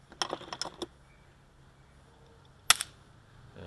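A few light clicks, then one sharp snap about three seconds in: a spark from shorting across a 330 V capacitor charged for five seconds by pulses from resonant coils.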